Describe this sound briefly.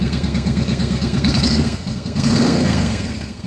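Yamaha Drag Star cruiser's V-twin engine idling with an even pulse.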